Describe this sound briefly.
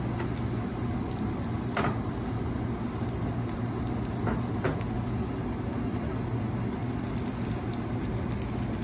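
Beaten eggs cooking in a nonstick frying pan on the stove with a steady low hiss and hum, and a few light clicks and scrapes of a plastic slotted spatula against the pan as it lifts the omelette's edges.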